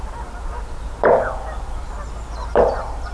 Yorkshire Sculpture Park - Serge Spitzer Sculpture
A well hidden Serge Spitzer sculpture, made of iron, lightly hit with my knuckle